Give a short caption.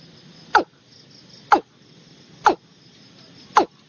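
Watercock (Gallicrex cinerea) calling.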